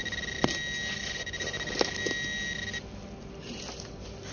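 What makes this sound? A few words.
metal detector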